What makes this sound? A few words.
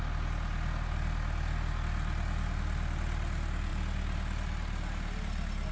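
diesel engine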